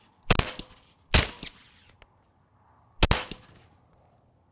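Three suppressed 9mm pistol shots from a Glock 17C fitted with a SilencerCo Omega 9K suppressor, fired at an uneven pace: two about a second apart, then a third about two seconds later. Each is a sharp report that dies away quickly.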